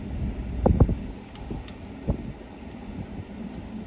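Ford F-150 pickup rolling slowly along a bumpy back road: a steady low rumble of tyres and running gear with wind noise at the open window, and a couple of short knocks as it bumps, about a second in and again a little after two seconds.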